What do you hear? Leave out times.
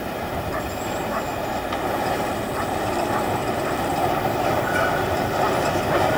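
PKP SM42 diesel locomotive and its coaches running past, the engine and rolling noise growing steadily louder as the train approaches.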